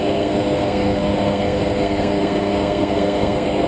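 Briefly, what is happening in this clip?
Weight-shift microlight trike's engine and propeller running steadily in cruise flight, heard from on board as an unchanging drone.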